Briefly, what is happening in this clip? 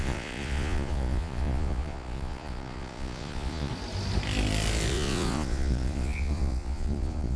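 Riding along a road in an open motor vehicle: a steady, loud engine and road rumble.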